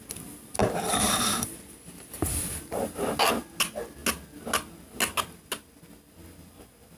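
A mixing tool scraping and knocking against a plastic bowl while stirring thick, foamy fluffy slime made of glue, shaving cream and Tide: a knock about half a second in and a short rub, then a run of irregular short scrapes that fade out near the end.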